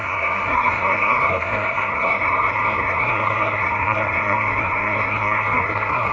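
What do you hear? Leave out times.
Steady static hiss from a Cobra 148 GTL CB radio's speaker on lower sideband. This is open-channel receiver noise on the 11-meter band, with no station transmitting.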